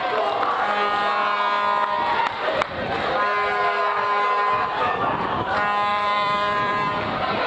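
Spectators' horns blowing three long held blasts, each lasting a second or more, over a steady crowd hubbub as a goal is celebrated.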